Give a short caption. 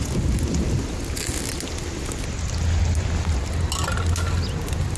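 Wood fire burning under a pot of rice in water, with a steady low rumble, liquid pouring and bubbling sounds, and scattered small crackles.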